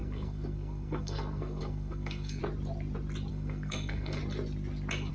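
Wet, sticky eating sounds of a man eating curried whole chicken with his hand: fingers squishing through the gravy and tearing the meat, with smacking and chewing as short clicks scattered throughout, over a steady low hum.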